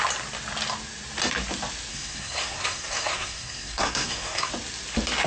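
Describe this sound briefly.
Mussel shells tumbling into a hot frying pan of onion and peppers over a steady sizzle, with a few sharp clacks of shell against shell and pan.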